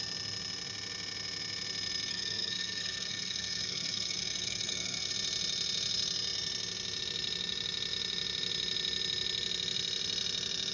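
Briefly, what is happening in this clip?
Failed LG linear refrigerator compressor running with a steady, harsh rattling buzz made of several fixed pitches.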